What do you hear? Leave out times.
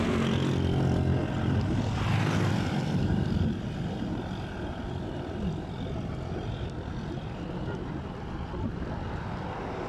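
Motor vehicles passing on the road alongside, about five going by one after another, each swelling and fading, some with an audible engine note, over a steady background rush.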